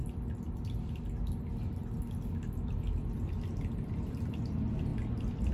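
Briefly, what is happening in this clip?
Water dripping and trickling into a medaka biotope tub, faint ticks over a steady low hum.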